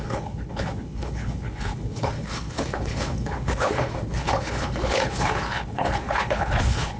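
Purple cardstock being handled and turned over in the hands: faint, irregular paper rustles and light taps.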